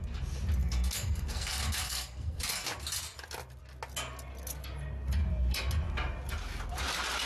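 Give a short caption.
A door's handle and latch being worked by hand: a run of sharp metallic clicks and rattles.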